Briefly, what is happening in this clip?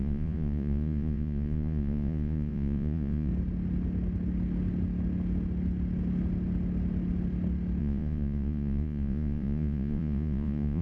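KTM Duke 790's parallel-twin engine through its stock exhaust, running at a steady cruise with low wind and road rush.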